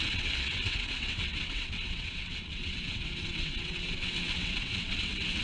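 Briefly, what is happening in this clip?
Sports car engine heard from inside the car on a race circuit, rising in pitch again and again as it accelerates through the gears, with easier stretches between pulls. A heavy rumble of wind buffeting the unshielded camera microphone runs under it.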